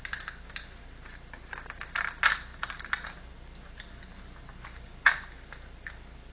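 Tarot cards being handled and laid down: scattered light clicks and snaps with a brief rustle, the sharpest snap about five seconds in, over a steady low hum.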